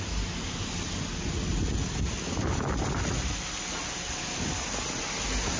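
Car rolling slowly out of a touchless wash bay: a steady hiss, with a short cluster of low thumps and knocks about two to three seconds in.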